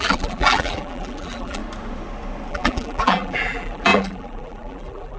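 A scraper drawn across a ballistic clay backing block in about five short scraping strokes. The clay is being scraped level before the back-face deformation craters are measured.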